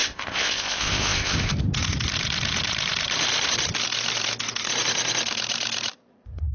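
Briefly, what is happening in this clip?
Camera shutters firing in rapid continuous bursts, a dense stream of clicks like machine-gun fire.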